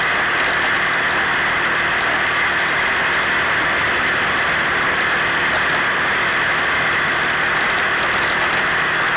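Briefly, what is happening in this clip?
Moped engine running steadily at cruising speed, heard from on board while riding, loud and unbroken.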